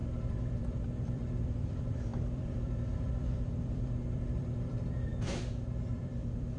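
Walk-in freezer condensing unit running with a steady hum, with a single sharp click about five seconds in.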